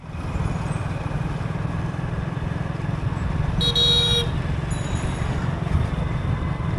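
A road vehicle running, with a horn honking once for about half a second midway.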